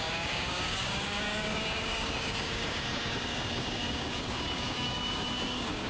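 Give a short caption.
ROK GP 125cc two-stroke TaG kart engine at racing speed. The revs drop off and climb again several times, falling for the corners and rising back up out of them.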